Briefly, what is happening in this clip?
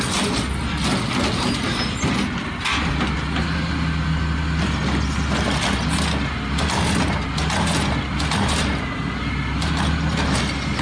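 Automated side-loader garbage truck's diesel engine running as it pulls up.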